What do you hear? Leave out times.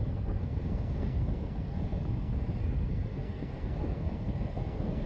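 Express passenger train running at speed, heard from beside the coach: a steady rumble of wheels on rails, with clickety-clack over the rail joints.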